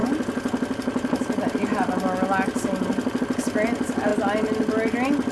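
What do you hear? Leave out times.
Home sewing machine running fast for free-motion embroidery: a steady motor hum with a rapid needle rhythm.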